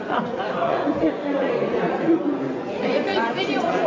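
Several people talking at once: indistinct overlapping chatter.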